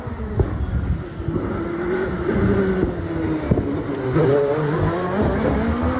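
Single-seater hillclimb racing car's engine revving hard as it takes a series of bends, its pitch rising and falling with the throttle, with a couple of sharp cracks. It gets louder as the car comes close and passes by.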